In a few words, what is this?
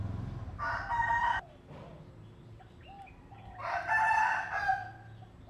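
rooster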